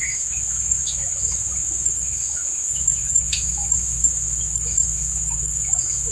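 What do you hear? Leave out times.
A steady, high-pitched insect chorus drones without a break.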